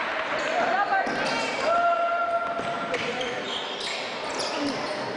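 A basketball dribbled on a hardwood gym floor, with repeated sharp bounces, while players call out to each other during play.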